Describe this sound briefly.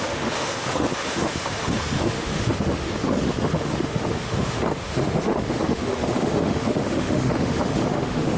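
Yamaha jet ski engine running at speed, its pitch rising and falling as the rider throttles through turns, with wind buffeting the microphone.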